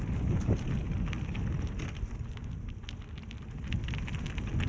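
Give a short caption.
Mountain bike riding down a dirt and rock trail: tyres crunching over the ground and the bike rattling, with frequent sharp knocks, over a steady low rumble of wind on the camera's microphone.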